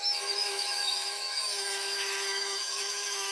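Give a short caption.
Night insects chirping in a rapid, continuous high-pitched run, over a steady hum of several lower held tones.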